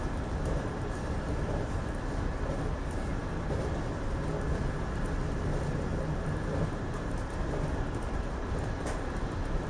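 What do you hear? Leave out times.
JR Central 117 series electric train running along the line, heard from the driver's cab: a steady rumble of wheels on rail, a faint steady whine, and occasional light clicks.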